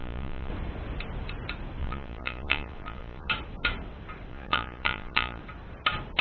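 A dozen or so light, irregular metal taps starting about a second in: a steel drift tapped against a new oil seal to seat it in the timing-side crankcase half of an old Royal Enfield Bullet.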